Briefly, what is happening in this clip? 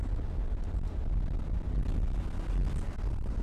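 Steady, loud rumble of an Isuzu Elf minibus's engine and tyres, heard from inside the cab at highway speed.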